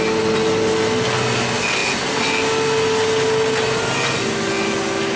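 Machine-shop noise: industrial machines running with a steady hiss and several held humming tones that change pitch every second or two. A couple of sharp metallic clicks come about one and a half and three and a half seconds in.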